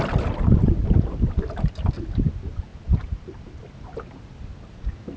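Wind buffeting a boat-mounted microphone, with choppy water lapping against the boat's hull. It comes in irregular low gusts, heavier in the first couple of seconds, then easing off.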